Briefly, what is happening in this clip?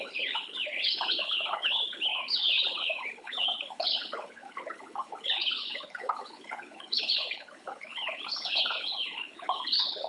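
A chorus of songbirds singing in woodland: several birds at once.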